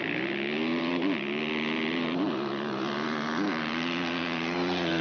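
2024 Husqvarna FC450's 450cc four-stroke single-cylinder engine pulling hard on a drag-race start. The engine note is steady, with three brief jumps in pitch about a second apart as the rider shifts, then it falls away near the end.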